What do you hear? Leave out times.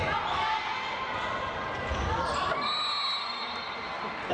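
Indoor volleyball play in an echoing sports hall: players' voices calling and shouting over repeated sharp thuds of the ball being struck.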